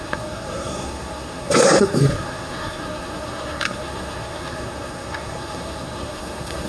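A person coughing close to the microphone about two seconds in: a short, loud cough in two quick bursts that trail off downward.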